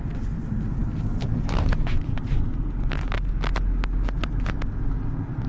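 A moving car's road noise heard from inside the cabin: a steady low rumble, with a run of sharp clicks and knocks from about a second and a half to four and a half seconds in.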